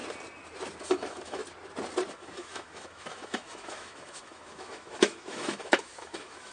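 Product packaging being handled as a touchscreen is worked back into its box: irregular rustling, scraping and light taps, with sharper knocks about a second in and twice near the end.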